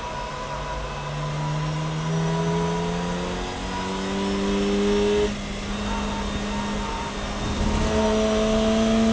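Kronos Fun Cup race car's engine heard from inside the cockpit, accelerating hard in third gear with its pitch climbing steadily, and a brief dip in loudness about halfway through. Near the end an upshift to fourth drops the pitch sharply before it starts climbing again.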